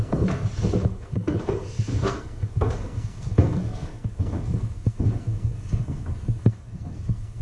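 Irregular low thumps, knocks and rubbing from a handheld or body-worn action camera being carried while walking, with footsteps on a wooden floor, over a steady low rumble.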